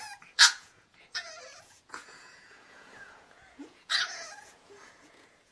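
French Bulldog–Boston Terrier mix puppy whining and giving short yips, several cries in a row, the sharpest about half a second in and another strong one a little past the middle.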